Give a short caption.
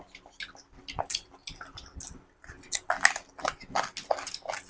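Close-up eating sounds: wet chewing and lip smacks, and fingers squishing rice and chicken curry on plates as two people eat by hand. Irregular short clicks and smacks.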